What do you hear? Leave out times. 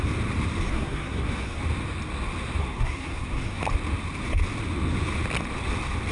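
Wind rushing over the microphone of a camera worn while kiteboarding, mixed with the board skimming over the water, as a steady noisy rush. A few sharp slaps cut through it.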